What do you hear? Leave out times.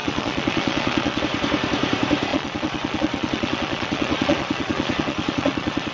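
Large engine-driven circular saw blade ripping lengthwise through a log of bayur wood, the engine running steadily with a rapid beat under the hiss of the cut.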